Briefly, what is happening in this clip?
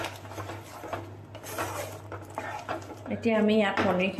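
Kitchen utensil clatter: a glass pot lid lifted off and set down, a spoon knocking paneer cubes from a glass bowl into a steel pot, and a spatula scraping in thick gravy. These are sharp clacks and knocks.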